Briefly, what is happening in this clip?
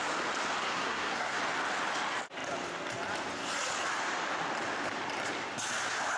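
Ice rink sounds of hockey drills: skate blades scraping and carving the ice, with sticks striking pucks, in a steady, echoing noise.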